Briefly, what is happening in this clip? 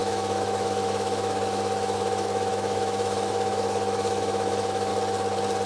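Steady mechanical whirring of a film projector running, a constant hum with a hiss above it that does not change.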